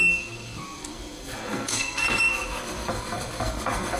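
Small metal tools clicking and clinking on a workbench during replacement of a capacitor on a circuit board. There are two short high beeps, one right at the start and one about two seconds in.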